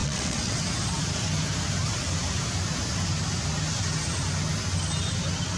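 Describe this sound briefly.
Steady low rumble throughout.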